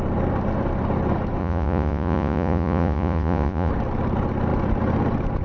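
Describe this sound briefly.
Harley-Davidson Sportster 883's air-cooled Evolution V-twin running under way through tapered mufflers with the baffles fitted, the engine note rising and falling a little with the throttle.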